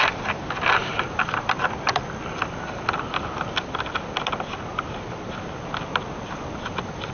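Light, irregular clicks and taps as a stripped copper ground wire and a small hammer are worked against the ground terminal of a solar electric-fence charger, the wire being hooked around the post and tightened on.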